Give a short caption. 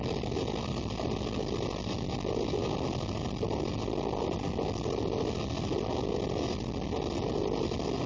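Metal band playing live, loud and heavily distorted: a dense, steady wall of electric guitars and drums with no single beat or voice standing out.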